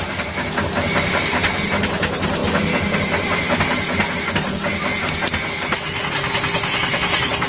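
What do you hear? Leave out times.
Electric air blower of a coal forge running steadily, with the coal fire rushing under the forced-air blast.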